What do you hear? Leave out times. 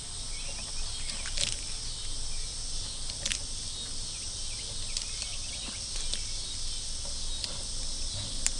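Knife scraping and clicking as a catfish carcass is cleaned out along the spine: scattered strokes.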